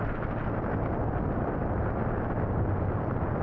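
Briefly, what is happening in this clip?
Small boat's motor running steadily with a low hum, mixed with wind on the microphone.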